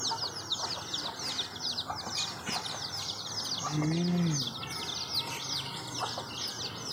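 Steady, rapid high chirping of small birds, with a short hummed "mmm" from someone tasting food about three and a half seconds in, rising then falling in pitch.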